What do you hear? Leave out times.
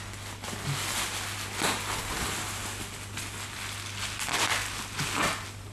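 Bubble-wrap packaging crinkling and rustling as it is pulled and unwrapped from a parcel by hand, with four sharp cracks spread through it.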